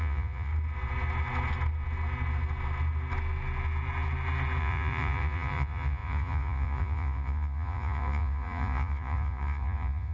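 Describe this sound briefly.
Gilera Runner 180 scooter's engine running under way, its pitch rising and falling with the throttle through the bends, over a steady low rumble of wind on the onboard microphone.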